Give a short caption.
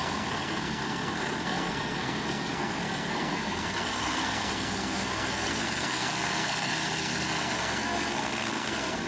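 Ultralight aircraft engines and propellers running.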